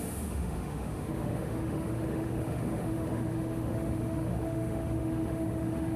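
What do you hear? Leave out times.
Rotary tow cutter of a polypropylene staple fiber line running: a steady machine hum with a constant pitched drone.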